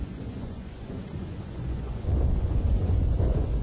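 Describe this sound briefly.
Floodwater rushing over a dam spillway.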